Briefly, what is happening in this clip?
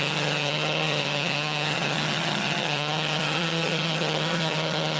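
Two-stroke chainsaw cutting into a standing log during chainsaw carving. The engine's pitch wavers up and down continually as the saw is worked into the wood.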